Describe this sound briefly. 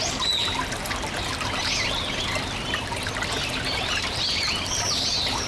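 Shallow stream trickling and splashing over mossy rocks, with many birds chirping and singing continually over it in quick, high chirps.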